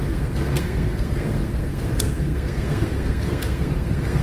Soundscapes > Indoors
Dishwasher running in the evening. It’s a Bosch dishwasher full of plates and stuff.
water, Dishwasher, wash, washing, washer, machine